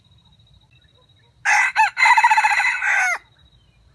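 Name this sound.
rooster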